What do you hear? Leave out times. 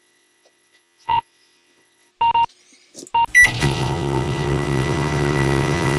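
Microwave oven: a few short keypad beeps.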